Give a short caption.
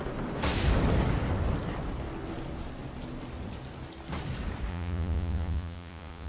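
Heavy rain falling steadily.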